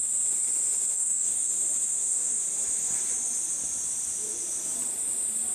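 A steady, high-pitched chorus of insects chirring without a break, slowly getting quieter.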